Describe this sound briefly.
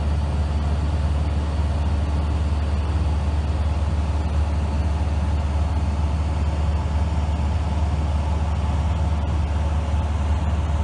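Single-engine light aircraft's piston engine and propeller running steadily, heard from inside the cockpit as a loud, constant low drone.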